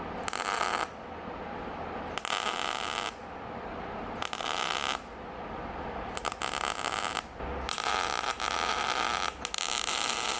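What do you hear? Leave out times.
Electric welder arc crackling on sheet-metal body panel: several short tack-weld bursts.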